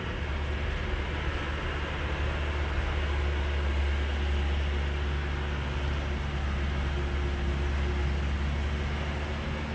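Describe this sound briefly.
Tourist coach engine droning with road noise, heard from inside the cabin while under way.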